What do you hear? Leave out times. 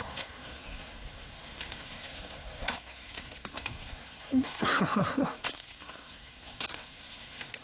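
Screwdriver and small metal parts clicking and clattering on a dirt-bike carburetor as the float-bowl screws are backed out and the bowl is pulled off, with fuel draining out.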